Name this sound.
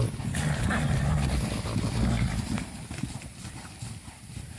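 horse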